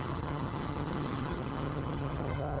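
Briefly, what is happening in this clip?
Motorcycle ride heard from the rider's seat: a steady rush of wind and engine noise with street traffic around.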